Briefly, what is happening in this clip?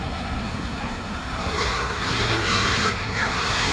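A motor vehicle driving past on a nearby street.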